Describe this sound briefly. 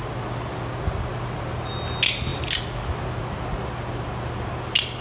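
Out-the-front automatic knife snapping its blade out and back.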